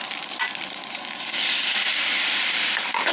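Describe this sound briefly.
Wooden spatula scraping and tossing fried rice in a hot wok, the rice sizzling, with rapid irregular scraping strokes.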